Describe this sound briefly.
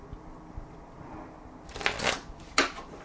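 A tarot deck being shuffled by hand.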